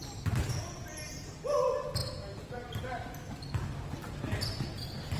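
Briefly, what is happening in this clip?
Basketball bouncing on a hardwood gym floor in repeated knocks, with short high sneaker squeaks and players calling out in the echoing hall.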